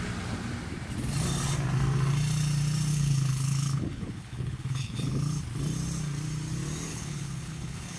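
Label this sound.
motorcycle engine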